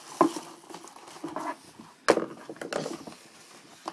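Hands crumpling the torn plastic shrink-wrap from a trading-card box and handling the opened cardboard box. It is crinkling and rustling with a few sharp knocks: about half a second in, about two seconds in (the loudest), and near the end.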